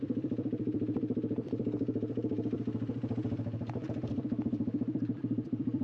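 An engine running steadily at idle with a fast, even pulse; it cuts in suddenly at the start.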